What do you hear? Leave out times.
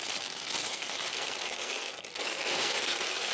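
Thin plastic packaging crinkling and crackling under hands: a plastic mailer bag being opened and a tote bag handled in its clear plastic sleeve.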